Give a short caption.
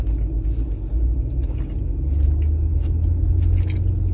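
A man chewing mouthfuls of burger with soft, irregular mouth clicks and smacks. A steady low rumble and hum of the car cabin runs underneath.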